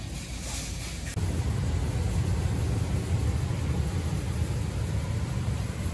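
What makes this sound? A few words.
room ambience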